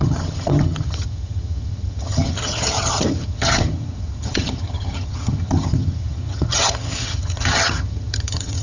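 An iPhone box being unboxed by hand: the paper seal strips tearing, then scattered light knocks and rustles as the box and phone are handled. Near the end the protective film is peeled off the phone's screen.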